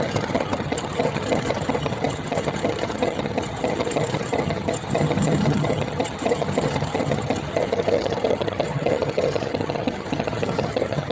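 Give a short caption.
Homemade motor-driven drum machine built from metal construction-kit strips running, its long rubber-band-tipped sticks tapping a plastic tub in a rapid, even rhythm over the whir and rattle of the motor and gears, with a high, wavering motor whine.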